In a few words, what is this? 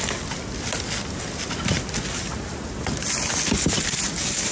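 splitting axe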